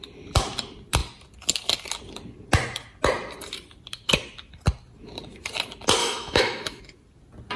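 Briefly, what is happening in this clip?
Silicone bubbles of an original Fat Brain Toys Simpl Dimpl fidget toy being pushed in and out by thumb, each one flipping with a short, sharp, crisp pop.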